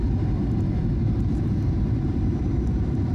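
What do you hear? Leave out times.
Steady cabin noise inside a Boeing 737-800 on final approach: a loud, even rumble of airflow and its CFM56 engines, with a faint high whine that slowly drifts in pitch.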